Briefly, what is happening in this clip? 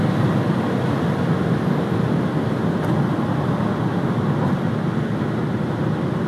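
Alfa Romeo 156 at high motorway speed, heard from inside the cabin: a steady drone of engine, wind and tyre noise that slowly falls in pitch and loudness as the car slows from about 210 to 150 km/h.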